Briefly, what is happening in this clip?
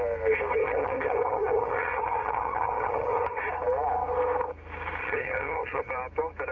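Receiver audio from a CB transceiver in USB single sideband on the 27 MHz band: garbled voices of distant stations over hiss.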